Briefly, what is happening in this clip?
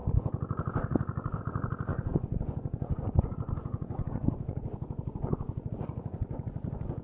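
Small vehicle engine running steadily, with wind and knocks rumbling on the microphone as the camera is carried along.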